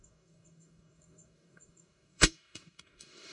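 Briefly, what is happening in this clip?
Insects chirping in a steady rhythm.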